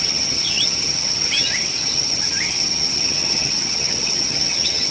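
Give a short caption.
Steady high-pitched insect drone, with many short bird chirps and calls scattered throughout.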